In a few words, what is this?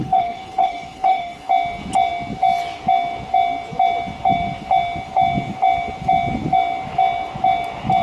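train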